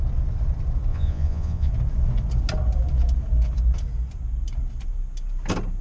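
Suzuki Samurai engine and road noise heard from inside the cabin while driving: a steady low rumble with scattered small rattles and ticks, and a short sharp knock about five and a half seconds in.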